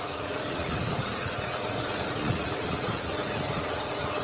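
An engine aboard a wooden fishing boat running steadily with a low throb, over a constant wash of choppy sea water.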